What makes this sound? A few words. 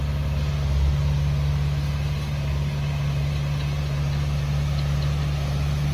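diesel engine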